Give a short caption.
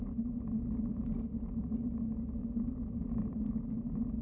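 Electric bike rolling along a paved path, heard as a steady rumble of tyre noise and wind buffeting on a handlebar-mounted camera, with a few light knocks.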